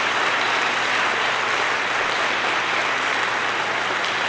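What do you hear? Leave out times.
Concert-hall audience applauding.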